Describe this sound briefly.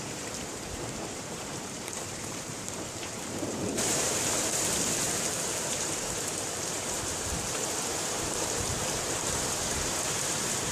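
Heavy rain pouring down onto paving and a garden, a steady hiss throughout.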